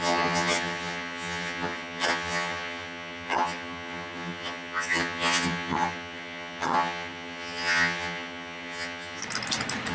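Hands opening a 2017 Elite trading-card box: crinkling plastic wrap and light cardboard clicks as the box is opened and the foil packs are pulled out, with a few sharper snaps.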